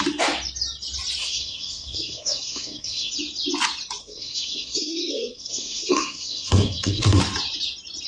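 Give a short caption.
Small birds chirping rapidly and without a break, with a few sharp knocks of the tin and glue gun being handled.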